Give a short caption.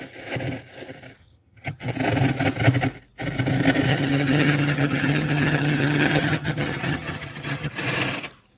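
A glass tumbler's rim scraping thick, flaky freezer frost.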